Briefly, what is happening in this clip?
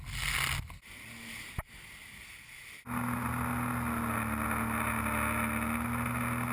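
Jet ski engine running at speed.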